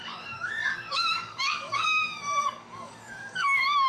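Several American bully puppies whining and howling at once: high, overlapping cries that bend up and down, loudest near the end with long falling howls.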